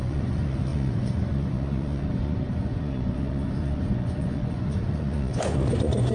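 A steady low hum runs throughout. About five and a half seconds in there is a single sharp click, after which the sound becomes louder and busier.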